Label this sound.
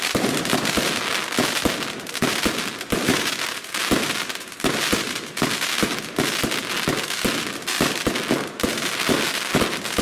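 firework cake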